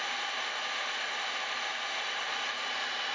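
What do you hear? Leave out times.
Electric hot-air blower running steadily with a faint whine, heating the bitumen sound deadening on a car floor.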